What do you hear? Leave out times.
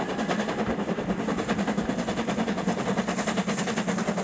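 BR Standard Class 2MT 2-6-0 steam locomotive 78019 working hard up a gradient with a train, its exhaust growing steadily louder as it approaches.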